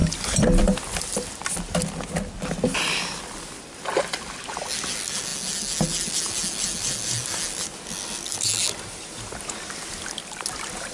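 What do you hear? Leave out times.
Fly-fishing gear handled in a pontoon boat.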